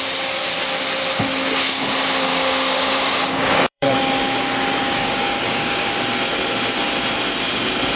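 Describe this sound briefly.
Mazak H400N horizontal machining center running with its spindle turning: a steady whir of motors with a steady whine.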